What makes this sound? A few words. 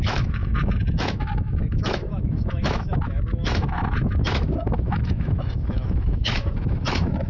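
pistol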